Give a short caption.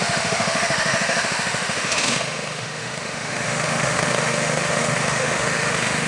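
Small engine driving a mini extruder for floating fish-feed pellets, running steadily with a fast even beat.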